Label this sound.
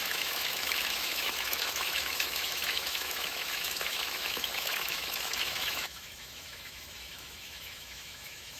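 frying food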